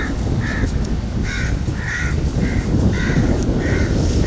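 A crow cawing over and over, short caws about two a second, over a steady low rumble.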